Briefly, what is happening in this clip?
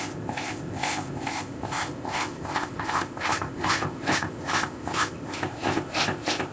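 Steel wool scrubber rubbed briskly back and forth over a stinging catfish's skin on a plastic cutting board, cleaning the scaleless skin.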